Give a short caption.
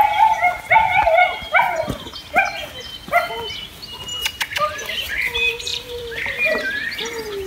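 Birds singing and chirping.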